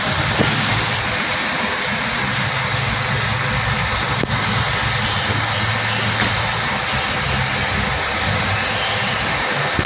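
A coach's diesel engine running as the bus approaches slowly, a steady low drone under outdoor noise. A sharp click about four seconds in.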